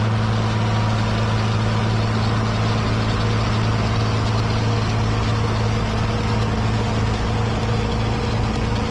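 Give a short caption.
International 1256 tractor's six-cylinder turbo diesel engine running steadily under load, driving a front-mounted Schweiss snow blower, with the rushing hiss of the blower throwing snow.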